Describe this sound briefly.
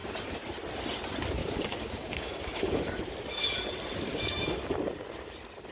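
GE AC44i diesel-electric locomotives rolling slowly through a rail yard: a steady low rumble of engines and wheels.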